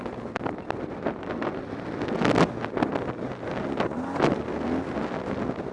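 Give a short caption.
BMW R 1200 GS Adventure flat-twin motorcycle running at speed over a rough gravel track, mostly heard as wind buffeting the camera microphone, with a few knocks from the bike jolting over stones.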